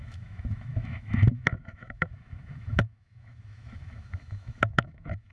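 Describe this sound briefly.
Wind and motion rumbling on a GoPro's microphone as the skier moves down the slope, broken by a dozen or so sharp knocks and taps from the camera being handled.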